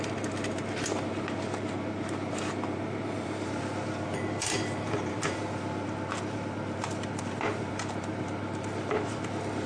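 A handful of light clicks and knocks as a plastic spatula lifts baked scones off a metal baking tray onto a wire cooling rack, the loudest about halfway through, over a steady faint hum.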